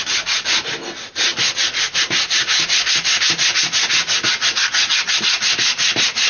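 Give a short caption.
Sandpaper rubbed by hand over the rusty, pitted steel face of an old axe head in fast, even back-and-forth strokes.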